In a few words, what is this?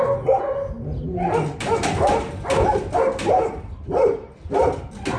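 dog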